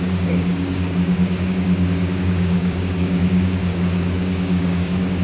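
Steady low electrical hum of running equipment: a deep, unchanging drone with a higher overtone above it.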